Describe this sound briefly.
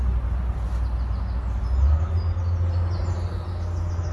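Outdoor ambience: a steady low rumble with faint, high chirping over it.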